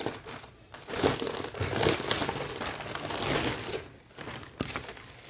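Packaging crinkling and rustling in the hands as shirts are unwrapped, in quick uneven bursts that quieten about four seconds in.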